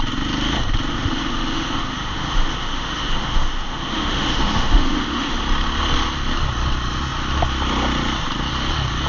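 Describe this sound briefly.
KTM enduro motorcycle engine running under changing throttle as the bike is ridden along a dirt trail, the revs rising and falling throughout.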